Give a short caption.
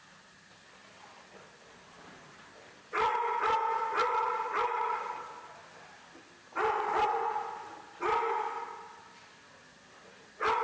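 Dogs barking in repeated bouts of quick barks during rough play.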